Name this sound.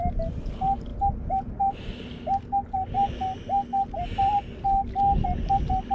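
metal detector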